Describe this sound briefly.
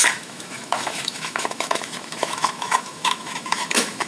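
Handling sounds as a small brass padlock is taken out of its cardboard box.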